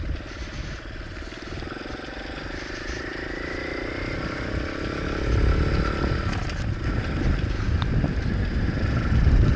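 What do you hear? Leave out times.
Nitro Sky 125cc pit bike's single-cylinder four-stroke engine running under way.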